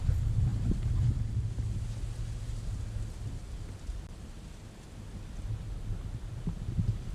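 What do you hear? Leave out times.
Wind buffeting the camera microphone.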